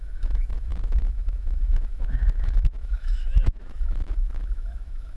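Wind rumbling on the camera microphone, with water splashing and sloshing as a tarpon is held in the water alongside the boat. A sharper thump comes about three and a half seconds in.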